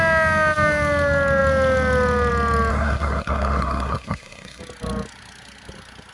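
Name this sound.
fire engine siren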